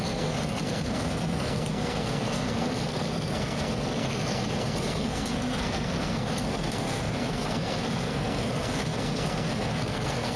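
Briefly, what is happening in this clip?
Chicago Blue Line rapid-transit train running along at a steady pace, heard from inside the passenger car: an even, low running noise of wheels on rail.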